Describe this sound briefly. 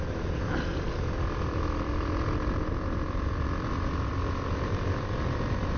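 Loud, steady wind rumble on a mic inside a motorcycle helmet at about 60 to 70 km/h, with the motorcycle's engine running underneath. The rumble comes through a gap in the helmet's cheek pad, which the rider blames for the noise.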